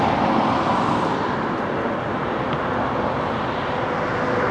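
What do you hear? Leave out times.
Road traffic on a busy dual carriageway: a continuous wash of tyre and engine noise that swells and eases as vehicles pass.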